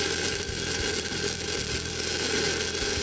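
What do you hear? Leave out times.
Shielded metal arc (stick) welding with a 1/8-inch E6010 electrode at 70 amps DCEP, running the root pass on schedule 40 pipe. The arc gives a steady, dense crackle.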